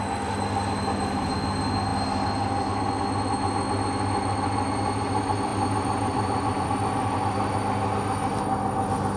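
Hoover Dynamic washing machine spinning a load of cloth mats. The motor and drum give a steady hum under a high whine that climbs slowly in pitch as the spin speed rises.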